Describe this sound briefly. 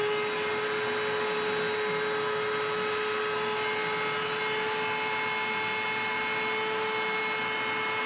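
Shop vacuum running with a steady, high motor whine, sucking engine coolant out through the loosened bottom front cooler hose of a snowmobile engine.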